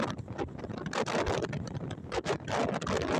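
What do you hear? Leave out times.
Passenger train running, heard through an open carriage window: a loud, steady rumble with wind buffeting the microphone and frequent sharp knocks of track clatter.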